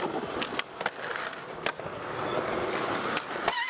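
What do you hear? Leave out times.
Skateboards rolling over smooth concrete, a steady wheel roar broken by many sharp clacks as boards are popped for tricks and land.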